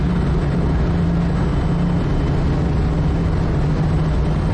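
Quest Kodiak's single turboprop engine and propeller running at a steady drone, heard in the cockpit on final approach.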